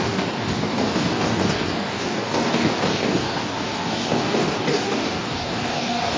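São Paulo Metro train running along the platform and slowing, its wheels clattering over the track. A whine falls steadily in pitch as it brakes.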